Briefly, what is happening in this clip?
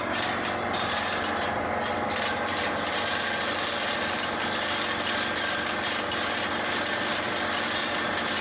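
Candlenut-cracking machine running: a steady motor hum under a dense clatter of nuts being cracked and shells rattling out of the chute.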